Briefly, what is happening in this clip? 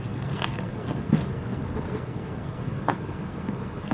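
Soaked crystalline mothball lumps being crushed by hand in a plastic tub, giving scattered, separate crunches and crackles.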